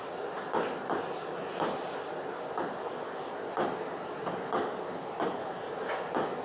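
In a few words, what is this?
ticking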